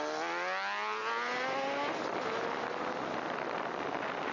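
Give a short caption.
Kawasaki ZX-12R's inline-four engine accelerating hard.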